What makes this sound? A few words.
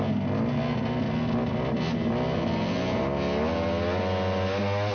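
motorcycle engine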